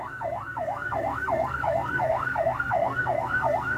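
A yelp-type siren wailing rapidly up and down, about three and a half sweeps a second, over a low engine rumble.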